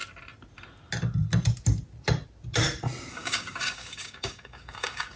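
Irregular light clicks and taps from handling the Akai GX-9 cassette deck's tape transport mechanism, with the sharpest click nearly three seconds in.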